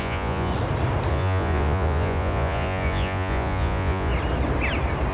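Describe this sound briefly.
Outdoor ambience: a steady background hiss with short bird chirps and calls scattered through it, and a few light clicks.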